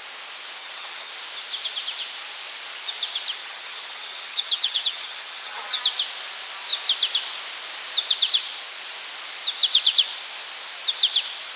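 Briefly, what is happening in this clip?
Insects in the evening bush.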